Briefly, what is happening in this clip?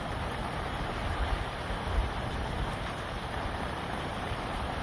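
Heavy rain falling steadily, with wind gusts rumbling on the microphone now and then.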